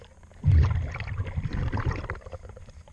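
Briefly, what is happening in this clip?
Scuba diver breathing through a regulator underwater: a short hiss on each inhale.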